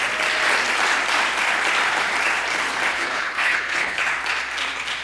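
Audience applauding: dense, steady clapping that begins to ease off near the end.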